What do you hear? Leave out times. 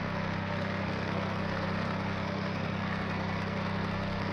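Leyland 245 tractor's diesel engine idling steadily on its first run after an engine repair.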